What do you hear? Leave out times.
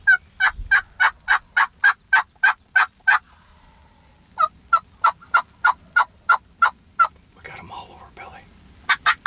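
Turkey yelping.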